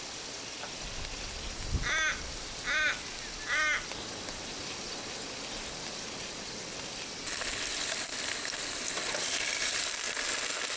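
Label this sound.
sizzling food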